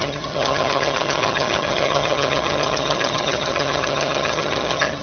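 Singer sewing machine stitching a seam at a steady speed through layered cotton fabric and batting, a fast, even run of needle strokes. There is a short break just after the start, and the stitching stops about five seconds in.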